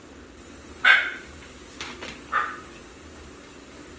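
A dog barking twice: a sharp bark about a second in and a weaker one past the middle, with a couple of light clicks between them.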